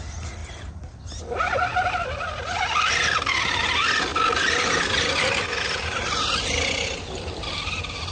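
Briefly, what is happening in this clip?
Electric whine of a small RC rock crawler's brushed 540 motor and geartrain (a 35-turn motor in an SCX10 II-style clone) as it is driven over mud. The pitch rises and falls with the throttle.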